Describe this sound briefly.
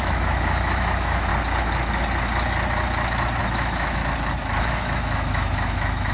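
Scania 113 Top Line truck's diesel engine running at low speed while the truck and its loaded semitrailer creep along. Air-brake hisses cut in.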